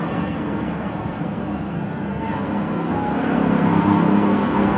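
Steady low background drone of a motor, growing louder about three and a half seconds in.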